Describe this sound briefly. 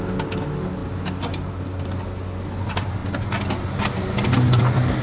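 Steel ring spanners clicking and clinking against the nuts on a car's front strut top mount as they are worked loose by hand: scattered, irregular sharp metal ticks.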